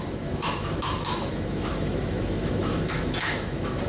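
Spatula scraping and pushing melting coconut oil around a frying pan: several short, irregular scrapes over a steady low hum.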